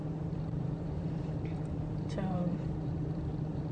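Steady low hum of a car's engine idling, heard from inside the stationary car's cabin.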